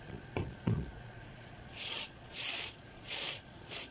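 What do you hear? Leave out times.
A large stuffed flatbread being handled in a round metal pan.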